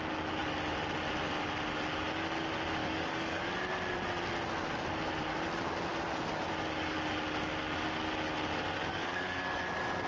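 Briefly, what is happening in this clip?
Tandem paramotor trike's engine and pusher propeller running in flight.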